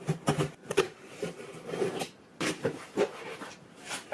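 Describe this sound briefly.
A cardboard shipping box being handled and opened: knocks, scrapes and rustling as its flaps are folded back and a boxed product is slid out.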